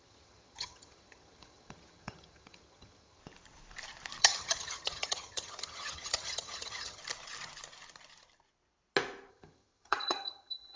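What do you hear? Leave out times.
A silicone wire whisk beats eggs in a stainless steel saucepan. Two knocks follow as the pot is set down.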